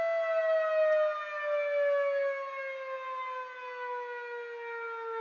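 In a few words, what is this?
siren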